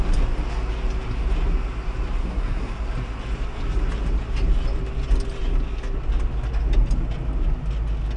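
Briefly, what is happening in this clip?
John Deere tractor engine running under load, heard from inside the cab as it pulls a feed mixer wagon: a heavy low rumble with knocks and rattles.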